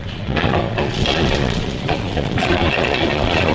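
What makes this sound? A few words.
wheeled bin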